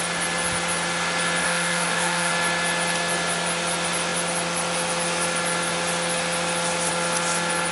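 A steady hum made of several fixed tones over an even background hiss, with no sudden sounds.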